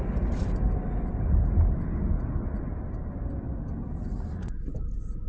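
Road and engine noise heard from inside a moving vehicle, a steady low rumble with tyre hiss that thins out about four and a half seconds in as the vehicle slows for a traffic light.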